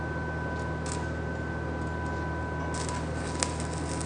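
Steady low hum with a faint high whine, then about three seconds in the crackle and sputter of a stick-welding arc starts, a Vulcan 4400-AS all-steel electrode laid down in the joint and left to burn.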